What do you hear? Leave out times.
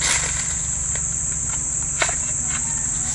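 A steady, high-pitched chorus of insects singing, with scattered sharp clicks and knocks.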